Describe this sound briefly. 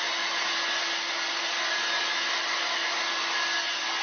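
Handheld hair dryer running steadily while drying hair: a constant rush of blown air with a steady hum.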